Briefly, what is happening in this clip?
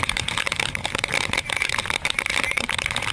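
Storm rain and wind striking the camera: a dense, irregular crackle of drops hitting the housing and microphone.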